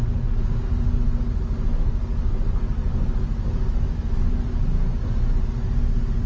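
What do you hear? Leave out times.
Mercedes truck's diesel engine running at low speed as the truck crawls along, a steady low drone with a few held tones.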